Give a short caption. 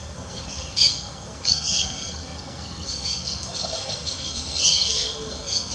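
Harsh bird squawks in several short bursts.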